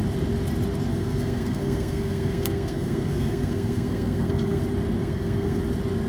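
Steady low rumble and hum inside the cabin of an Airbus A330-300 taxiing, its Rolls-Royce Trent 700 engines at low power. The level holds even, with no build-up of takeoff thrust.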